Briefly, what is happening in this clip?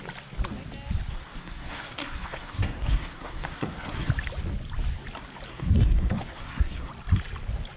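Water sloshing and splashing around a canoe under way on a river, with paddle strokes and wind rumbling on the microphone; a few louder splashes stand out.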